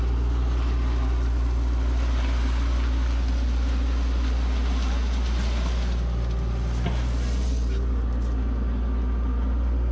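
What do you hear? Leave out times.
Cat 303 mini excavator's diesel engine running steadily under load as it digs, with its bucket scraping through gravel and dirt and a few clunks of the bucket and arm.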